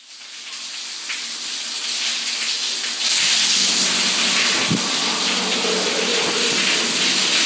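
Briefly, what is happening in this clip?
Shower spray running steadily, a continuous water hiss.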